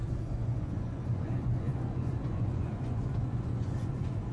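Steady low rumble of road and engine noise inside the cabin of a moving minivan.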